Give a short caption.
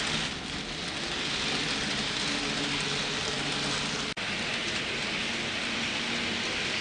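N-scale model trains running on the layout.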